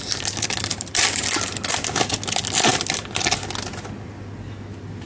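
Shiny foil wrapper of a Topps Premier Gold 2017-18 trading card pack being torn open and crinkled by hand, with a run of sharp crackles that stops about four seconds in.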